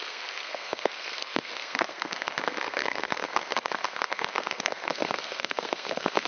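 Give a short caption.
Heavy rain falling, a dense steady hiss full of sharp individual drop impacts.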